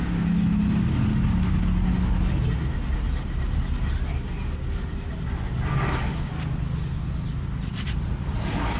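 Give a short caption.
Wax crayon scratching on paper as a drawn number is coloured in, faint strokes over a low steady hum.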